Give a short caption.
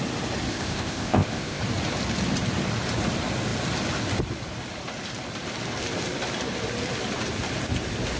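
Torrential rain and storm wind.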